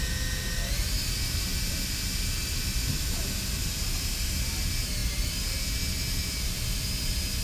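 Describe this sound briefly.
Cordless drill spinning a greased acme threaded rod through its nut to spread the grease along the thread.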